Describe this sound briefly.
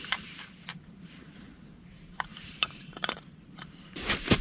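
Knife blade shaving a wooden stick, a series of scraping strokes and clicks with pauses between them.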